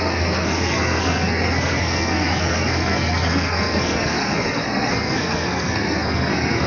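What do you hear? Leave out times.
Boat engine running with a steady low hum under the loud, constant rush of churning river water breaking around the hull in a rough crossing.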